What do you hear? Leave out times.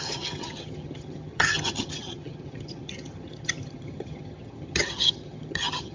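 A fork scraping and clicking against a bowl as ice cream is scooped up, in irregular short scrapes and taps with gaps between.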